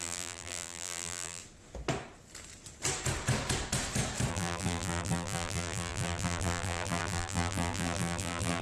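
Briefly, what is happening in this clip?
Hazelnuts in a plastic freezer bag being crushed with a wooden rolling pin on a board.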